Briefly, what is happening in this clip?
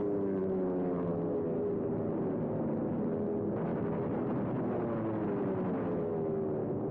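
Loud, continuous drone of WWII piston-engine warplanes, its pitch sliding up and down as aircraft pass and manoeuvre. The sound is dull and cut off in the highs, as on an old film soundtrack.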